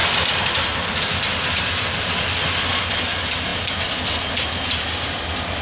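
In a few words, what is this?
train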